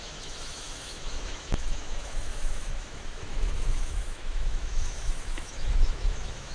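Wind rumbling on the microphone, with an insect's high buzzing in pulses about once a second and faint bird chirps. There is a single sharp click about one and a half seconds in.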